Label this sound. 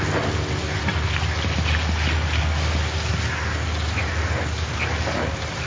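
hose spray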